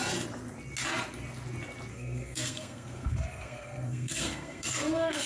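Metal ladle stirring soup in a wok, clinking and scraping against the pan's side a few times, then several quick clinks near the end.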